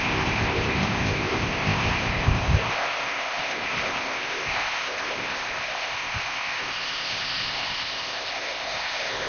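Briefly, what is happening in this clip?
Heavy rain falling on a flooded street: a steady hiss of rain on water and pavement.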